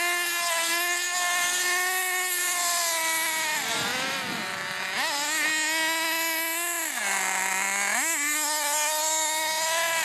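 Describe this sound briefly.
Small nitro glow engines of RC buggies running with a high-pitched whine, revving up and down again and again as the cars are driven, and dropping back to a steady idle several times. The engines are being warmed up.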